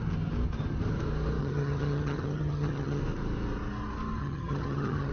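Motor scooter's small engine running steadily as it is ridden, with wind rumble on the camera's microphone.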